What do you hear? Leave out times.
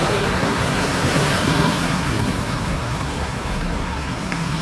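Road traffic on a rain-wet highway: vehicles passing with engine hum and tyre hiss over a steady wash of noise.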